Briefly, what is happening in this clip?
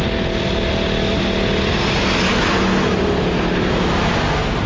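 Motorcycle engine running steadily while riding through city streets, its pitch rising and falling with changes in speed, with several brief rushing noises of traffic going by.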